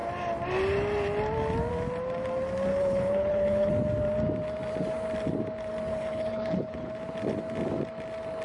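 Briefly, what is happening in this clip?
Kugoo S1 Pro electric scooter's hub motor whining as it accelerates: the pitch wavers.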